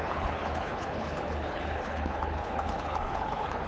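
Steady field-microphone ambience of a cricket ground with empty stands: even background noise with a low hum and no crowd, and a faint knock about half a second in.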